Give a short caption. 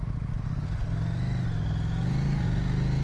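CFMOTO Ibex 800T's parallel-twin engine running through a Leo Vince slip-on exhaust with the baffle removed.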